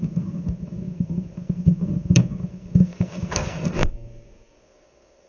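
Low electrical hum from an open studio microphone channel, with scattered clicks and knocks over it, ended by a sharp click a little over three and a half seconds in, after which the line goes silent. The speaker puts the noise down to several microphones being open at once.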